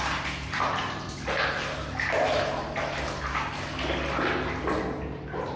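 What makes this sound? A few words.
water splashing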